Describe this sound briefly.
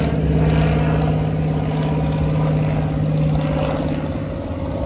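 An airplane flying low overhead, its engines making a steady drone with several held tones.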